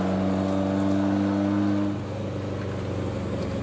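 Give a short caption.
Volkswagen Scirocco Mk1 GT's four-cylinder petrol engine heard from inside the cabin, pulling with the revs creeping up.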